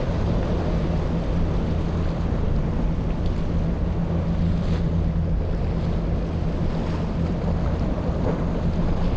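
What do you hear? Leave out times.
Choppy surf and boat wakes rushing in an inlet, with wind buffeting the microphone and a steady low drone of outboard engines underneath.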